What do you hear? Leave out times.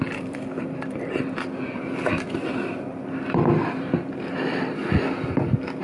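Crisp fried rice paper crackling as the folded rice-paper pizza and its plate are handled, with a few sharp knocks.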